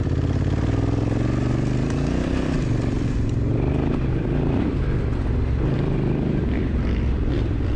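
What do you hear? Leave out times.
Honda Africa Twin CRF1100 DCT's parallel-twin engine running as the bike is ridden off-road, its note rising and falling with the throttle, with scattered knocks over rough ground.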